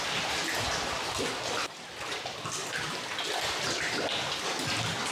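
Georgian Bay water lapping and sloshing against the rocks inside a cave arch: a continuous wash with irregular small splashes. The level dips suddenly about one and a half seconds in, then the same lapping carries on.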